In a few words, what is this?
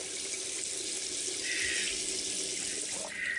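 water tap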